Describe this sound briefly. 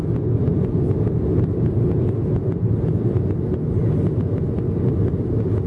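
Steady cabin noise inside a Boeing 737-700 in flight: the even, deep rush of its CFM56 turbofan engines and the airflow over the fuselage, unchanging throughout.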